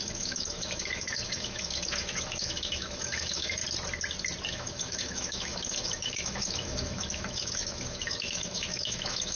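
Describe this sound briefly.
Muddy rinse water from a heating-system power flush gushing out of a hose and splashing steadily into a toilet bowl.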